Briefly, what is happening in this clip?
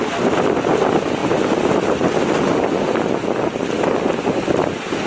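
Small waves lapping and splashing against a rocky shore, with wind buffeting the microphone.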